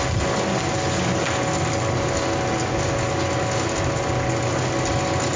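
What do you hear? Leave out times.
Steady room hum with a few faint steady tones, and soft rustles of Bible pages being turned.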